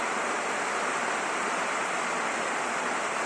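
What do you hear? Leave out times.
Steady rain hitting a roof, an even hiss with no single drops standing out.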